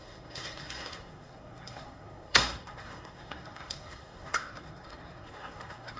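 Light clicks and rustles of tools and a flexible drafting ruler being handled on a workbench covered with paper, with one sharp knock about two and a half seconds in and a smaller one near the middle, over a faint steady hum.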